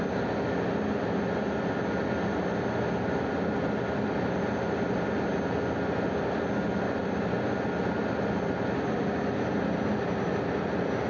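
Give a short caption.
Ship's engine-room machinery running: a steady, loud drone with a constant high whine on top.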